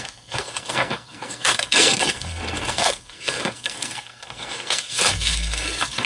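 Plastic shrink-wrap being torn and peeled off a cardboard paint-set box: irregular crinkling and crackling, with a couple of sharp clicks.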